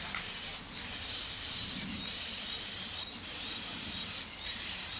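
Aerosol can of gloss lacquer spraying in about five bursts of roughly a second each, with short breaks between, to seal cracks in solar panel glass.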